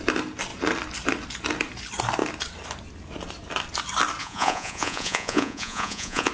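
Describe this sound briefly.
Thin sheets of ice crusted with pink frost being bitten and chewed.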